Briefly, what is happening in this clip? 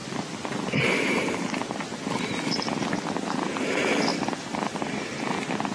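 Kitten purring faintly and steadily while nursing.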